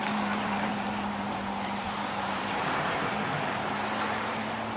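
Steady hiss of a rain-wet roadside as road bicycles ride along the wet pavement, with a low steady hum underneath and a small click near the start.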